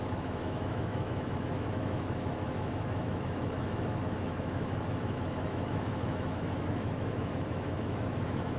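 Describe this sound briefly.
Mobile crane truck's engine running steadily while the crane holds a tower section on its hook.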